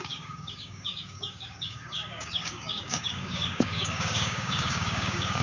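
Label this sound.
bird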